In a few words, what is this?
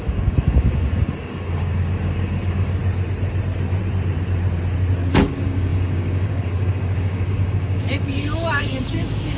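tractor engine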